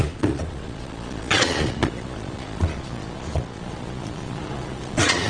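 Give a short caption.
Hand-operated commercial tomato slicer in use. Five sliding strokes as the pusher head drives tomatoes through the parallel blades, with a quick run of clicks and knocks from the metal slicer early on.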